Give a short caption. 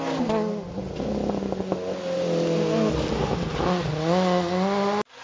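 Peugeot 207 S2000 rally car's engine at race revs, its pitch climbing and dropping again and again through gear changes and lifts as the car drives past. It is several separate passes, each broken off abruptly.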